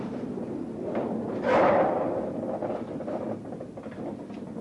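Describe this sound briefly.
Freight cars rolling past close by: wheels rumbling and clanking on the rails.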